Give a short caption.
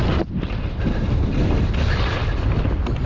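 Wind buffeting the microphone during a downhill ski run: a loud, low, rumbling rush, with the hiss of skis sliding over snow.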